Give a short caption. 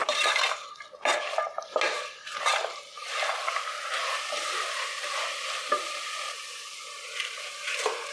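A spatula stirring and scraping vegetables that sizzle in oil in an aluminium pressure cooker, clacking against the pot many times.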